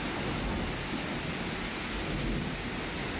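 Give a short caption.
Heavy rain pouring in a windstorm, a steady dense hiss.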